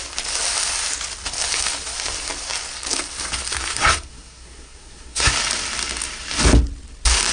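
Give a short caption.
Hands squeezing and stretching a beaded crunchy slime, giving a steady crackling crunch.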